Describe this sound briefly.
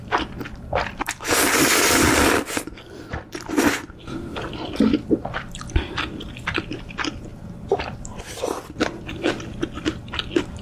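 Close-miked eating of Chapagetti jjajang instant noodles: several loud slurps of noodles.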